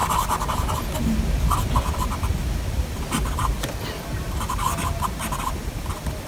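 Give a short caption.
Pelikan M805 fountain pen's 18k gold medium nib writing on notebook paper: a faint sound of the nib gliding across the page, smooth with a little feedback but not scratchy.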